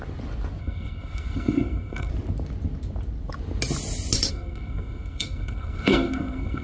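People chewing and biting cooked shrimp, with faint mouth clicks and smacks. A short hissing rush comes about three and a half seconds in, and a sharp knock, the loudest sound, about five and a half seconds in.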